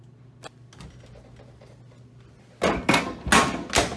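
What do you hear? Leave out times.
Snack vending machine: two short keypad beeps, a click.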